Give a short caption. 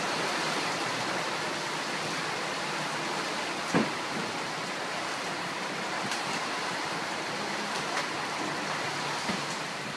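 Steady rain falling, an even hiss of water with a few sharper taps of drops landing close by.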